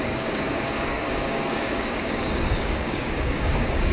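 Steady, distant engine hum across an airfield, with a low wind rumble on the microphone that grows near the end.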